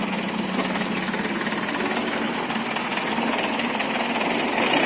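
Swaraj 717 mini tractor's single-cylinder diesel engine idling with a rapid, even diesel clatter, getting slightly louder near the end.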